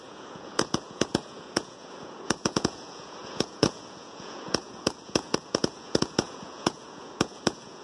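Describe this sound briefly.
Fireworks going off in quick succession.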